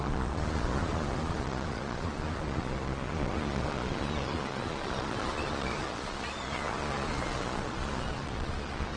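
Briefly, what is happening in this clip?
Storm waves surging and breaking, with wind.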